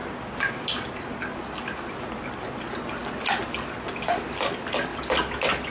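Grape juice poured from a carton into a large stainless steel bowl of liquid gelatin, splashing and plopping irregularly from about three and a half seconds in. A few faint clicks come before the pour.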